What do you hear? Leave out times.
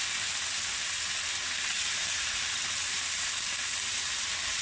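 Raw chicken pieces frying in hot oil in a stainless steel pan.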